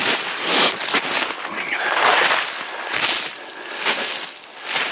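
Footsteps through shallow snow over dry leaves, with brush and twigs rustling, uneven steps that ease off for a moment near the end.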